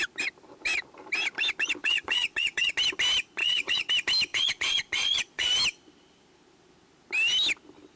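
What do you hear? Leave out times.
Juvenile osprey squealing food-begging calls, loud and shrill.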